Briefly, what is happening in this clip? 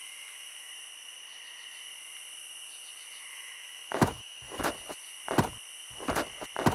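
Steady high chirring of night insects, like crickets.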